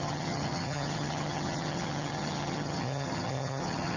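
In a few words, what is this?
chainsaw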